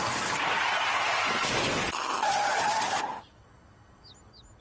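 A person dragged face-down along asphalt behind a moving SUV, giving a loud scraping road rush with a squeal near its end. It stops sharply a little over three seconds in, leaving it much quieter with a few faint high chirps.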